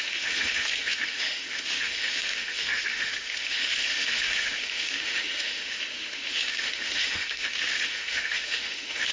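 Mountain bike riding over a loose, rocky trail: a continuous dense rattle and clatter of tyres on stones and the bike shaking, heard through a handlebar-mounted camera. Small clicks and knocks come in quick succession, a little louder near the end.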